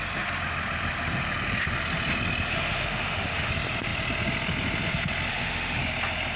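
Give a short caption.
Caterpillar wheel loader's diesel engine running as it pushes earth.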